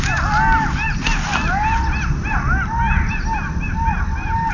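A flock of birds calling on and off without pause, many short rising-and-falling calls overlapping one another, over a low background rumble.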